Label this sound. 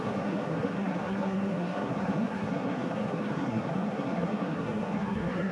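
excavator engine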